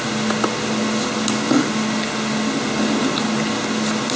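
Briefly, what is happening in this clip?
Light, scattered clicks and taps of small washers and nuts being fitted by hand onto the threaded studs of a 3D-printed plastic housing, over a steady low hum.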